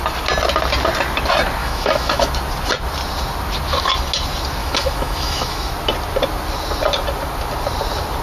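Irregular sharp clicks and taps of plastic and metal as gloved hands work at an outdoor air-conditioner electrical disconnect box, fitting a part back into it.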